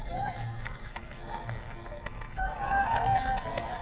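Players shouting and calling to each other across a football pitch, voices distant and indistinct, over running footfalls and short thuds on the artificial turf.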